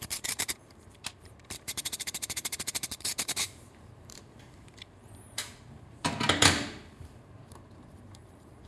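Hand ratchet clicking in two quick runs, about ten clicks a second, as T30 Torx screws are backed out. About six seconds in there is a brief scraping rub, the loudest sound.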